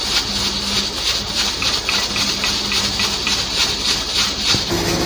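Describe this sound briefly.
Sonex pressure cooker on the stove under full pressure, steam hissing out past its weighted valve in quick, even pulses.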